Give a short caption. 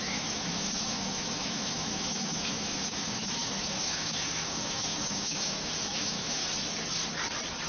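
Kitchen tap running steadily into a sink.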